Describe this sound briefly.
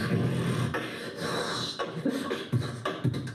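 Live beatboxing into a handheld microphone: a continuous run of mouth-made drum sounds, kicks, snares and clicks, with voiced tones mixed in, all made with the human voice and mouth.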